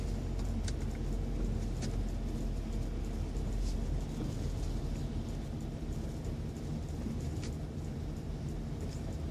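Steady low rumble of a car driving on a wet road at low speed, engine and tyre noise heard from inside the cabin, with a few faint clicks.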